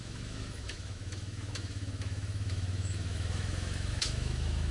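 Engine of a motor vehicle, such as a motorcycle, running at low revs with a loud, steady low rumble that grows louder toward the end. A few sharp clicks sound over it.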